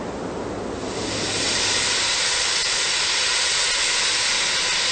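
Steam tracked log hauler's boiler venting steam: a softer rushing gives way, about a second in, to a loud, steady high-pitched hiss as steam blows out around the machine.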